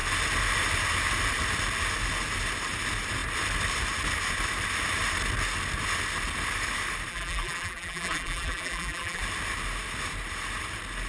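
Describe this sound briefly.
Steady rush of wind buffeting the microphone of a moving Suzuki Burgman 400 maxi-scooter, with the scooter's engine and tyre noise underneath.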